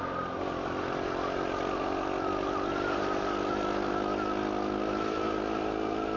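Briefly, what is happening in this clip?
Bajaj Pulsar RS200 motorcycle engine under hard acceleration.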